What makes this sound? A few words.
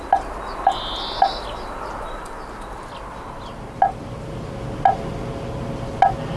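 wind bell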